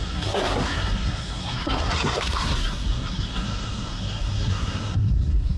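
Wind rumbling on the microphone, with two splashes, about half a second and two seconds in, as a hooked largemouth bass thrashes at the surface beside the boat.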